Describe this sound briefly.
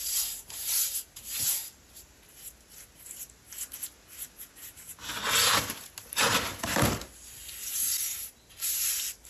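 A bristle paintbrush stroking oil onto a wooden hammer handle: quiet, scratchy brush strokes.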